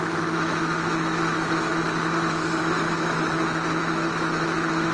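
Electric countertop blender motor running steadily at one speed, a constant hum that holds its pitch, as it blends milk and banana into a milkshake.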